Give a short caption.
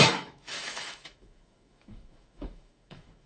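Round metal cake pans knocking and clattering on a wooden table as baked red velvet cake layers are turned out onto parchment paper.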